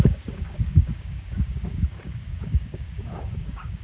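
Horse's hooves thudding irregularly on the ground as it steps between round hay bales, the heaviest thuds at the start and about a second in.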